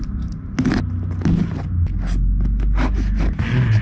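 Utility knife scraping and slicing along the taped edge of a cardboard box to open it, with a few sharp clicks and knocks as the box is handled.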